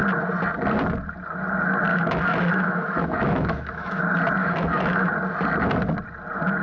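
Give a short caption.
Rowing shell under way with the crew rowing.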